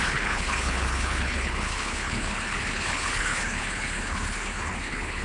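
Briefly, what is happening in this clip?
Road traffic passing close by: cars, a lorry and city buses, a steady noise of tyres and engines.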